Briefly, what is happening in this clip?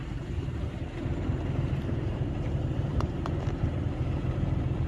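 Boat motor running steadily while the boat motors along.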